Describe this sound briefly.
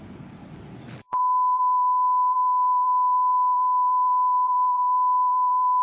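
A steady, high-pitched test-card reference tone.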